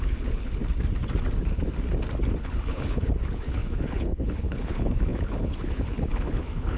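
Steady rush of wind on the microphone of a mountain bike descending a dry dirt trail at speed, over the low rumble and chatter of knobbly tyres and the bike rattling over the ground.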